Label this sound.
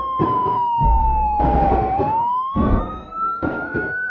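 siren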